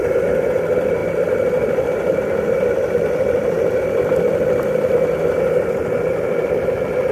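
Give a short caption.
Live-steam plant of a model steam launch running under test: a steady mechanical running sound from its small brass steam engine and boiler.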